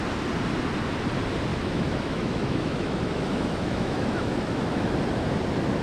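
Heavy surf breaking, a steady wash of white water, with some wind on the microphone. The sound drops abruptly and turns duller near the end.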